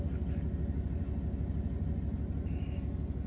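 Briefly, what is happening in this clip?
Old GM full-size pickup's engine idling steadily, heard up close at the tailpipe as a loud, even exhaust rumble while smoke pours out.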